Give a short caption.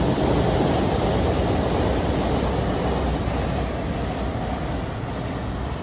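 Freight train crossing a steel truss railway bridge.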